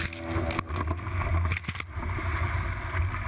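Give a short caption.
A small open fishing boat under way in rough water.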